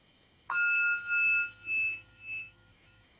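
A meditation bell struck once, ringing with a slow pulsing wobble that fades over about two seconds and then cuts off suddenly.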